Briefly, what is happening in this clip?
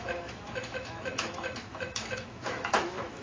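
Handling of a corded telephone while its coiled cord is untangled: scattered light clicks and knocks of plastic.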